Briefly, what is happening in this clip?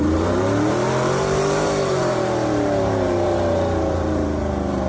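GMC Sierra pickup's engine revving hard during a burnout.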